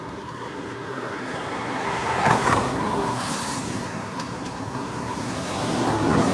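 A car going by on the road: tyre and engine noise swells to a peak about two and a half seconds in, eases off, and swells again near the end with a low hum under it.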